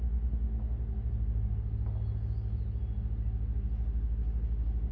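A low, steady mechanical hum with a fast, even throb.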